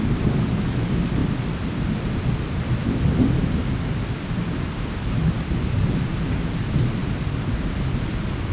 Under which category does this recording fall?
Soundscapes > Urban